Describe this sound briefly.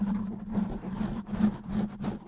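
Fingernails scratching fast and hard on a foam microphone windscreen: a dense, rapid run of strokes over a deep rumble from the rubbed foam.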